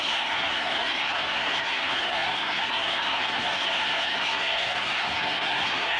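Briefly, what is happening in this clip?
Coffee washing machine running steadily: an electric motor and gearbox turn a paddle arm through fermented coffee beans in water, churning them to scrub the mucilage off the seeds.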